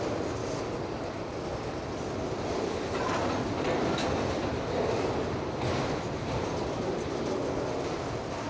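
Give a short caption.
Autorack freight cars rolling past on steel wheels, a steady rumble and rattle of wheels on rail.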